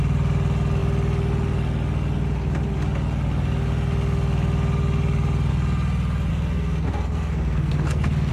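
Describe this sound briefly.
Small diesel engine of an old Hitachi mini excavator running while its boom and bucket are worked, getting louder in stretches under hydraulic load.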